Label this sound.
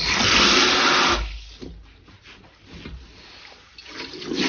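sponge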